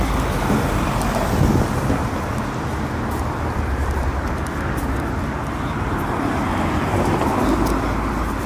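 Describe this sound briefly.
Street traffic in a small town centre.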